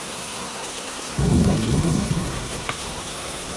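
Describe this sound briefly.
Steady rain falling.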